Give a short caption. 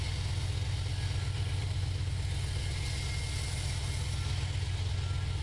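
Two CSX diesel-electric locomotives pulling a loaded coal train away on departure, their engines working with a steady deep drone.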